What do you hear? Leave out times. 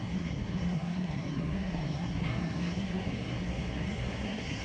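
Airport apron ambience dominated by jet engines of taxiing airliners.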